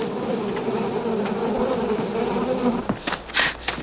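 A steady buzzing hum with a slightly wavering pitch that stops about three seconds in, followed by a few short, sharp knocks.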